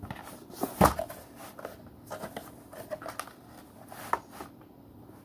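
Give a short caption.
Scissors snipping and plastic toy packaging crinkling and tearing as a doll is cut free of it: irregular sharp clicks and rustles.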